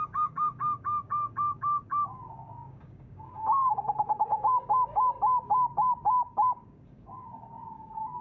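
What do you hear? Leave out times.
Zebra dove (perkutut) cooing.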